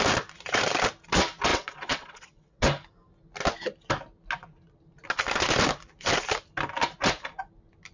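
A deck of tarot cards being shuffled by hand. There are two longer riffling runs as the halves are bent and let fall together, one at the start and one a little past halfway, with sharp clacks and slaps of the cards knocked together in between.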